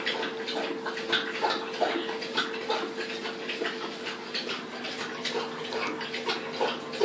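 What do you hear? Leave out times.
A steady hum with many scattered soft clicks and rustles, as a tissue and a glass are handled on a kitchen worktop.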